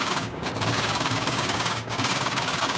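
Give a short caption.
Hand saw cutting through a wooden board in steady back-and-forth strokes, the teeth rasping fast, with the sawing stopping briefly a few times.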